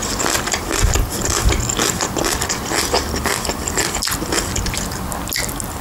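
Close-miked chewing of rotisserie chicken, with fingers pulling at the meat: a steady stream of irregular short clicks.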